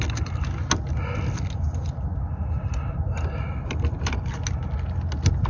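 Keys on a keyring jangling, with scattered sharp clicks, as a key is worked into the lock of an RV entry door, over a low steady rumble.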